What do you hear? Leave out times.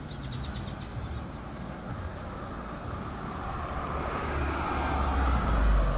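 A car drives past close by.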